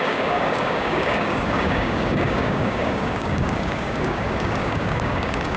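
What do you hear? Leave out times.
A JR West 681 series electric limited express train runs past at speed, its wheels clacking over the rail joints.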